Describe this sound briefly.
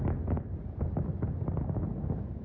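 Fireworks display.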